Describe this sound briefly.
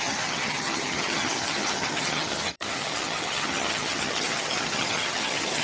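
Steady rush of a swollen mountain stream or torrent running in spate after heavy rain.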